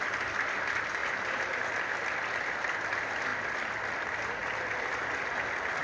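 Audience applauding: a large seated crowd clapping steadily, beginning to fade right at the end.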